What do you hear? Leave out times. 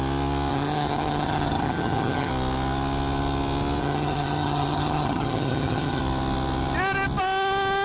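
Suzuki LTZ400 ATV's liquid-cooled single-cylinder four-stroke engine under hard acceleration, pulling up through the gears. Its pitch climbs steadily in each gear and drops at each of several upshifts.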